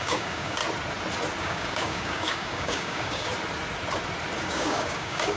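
A spoon stirring thick pineapple pickle in an aluminium pot, with short sharp clicks and scrapes of the spoon against the pot at uneven intervals over a steady hiss.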